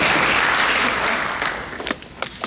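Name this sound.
audience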